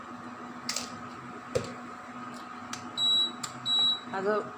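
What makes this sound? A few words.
induction cooktop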